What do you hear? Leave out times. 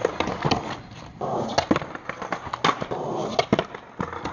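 Skateboard wheels rolling on concrete in a few separate runs, broken by repeated sharp clacks of the board being popped and landing, during attempts at a trick on a concrete ledge.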